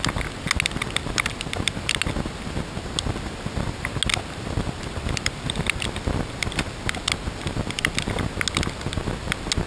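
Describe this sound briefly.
Irregular light ticking and pattering of falling snow striking the camera housing.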